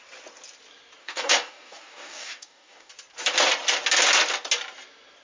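Clunking and rattling of a Shopsmith scroll saw's metal frame being swung back upright on its stand: one short clatter about one and a half seconds in, then a longer, louder rattle from about three and a half to five seconds in.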